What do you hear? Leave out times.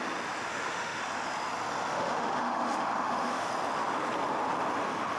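Road traffic passing: several vehicles swell and fade in turn over a steady background hum, about five passes in all.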